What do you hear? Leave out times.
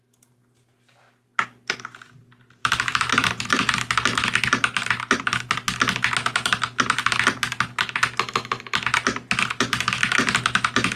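Fast touch-typing on a stock FLESPORTS MK870 mechanical keyboard with factory-lubed LEOBOG GrayWood V3 linear switches and PBT double-shot Cherry-profile keycaps: a dense, continuous stream of keystrokes.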